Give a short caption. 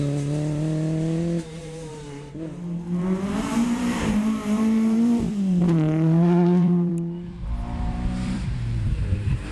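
Historic rally cars driven hard one after another, their engines revving up and dropping back with each gear change. The sound breaks off abruptly between passes.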